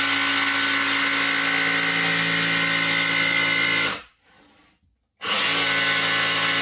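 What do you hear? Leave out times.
Ryobi 18V ONE+ cordless jigsaw sawing through a thin white board, the motor and blade running at a steady speed.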